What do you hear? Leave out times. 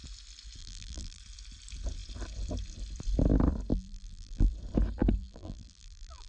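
A stream of water pouring from a pipe and splashing onto a heap of freshly caught tilapia as they are rinsed, with a steady hiss throughout.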